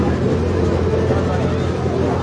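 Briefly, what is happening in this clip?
An engine running at a steady low drone, with faint crowd voices over it.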